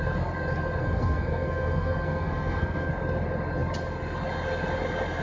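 Heavy tow truck's engine running steadily: a low rumble with a faint steady whine over it. Near the end a short warbling whistle rises and falls several times.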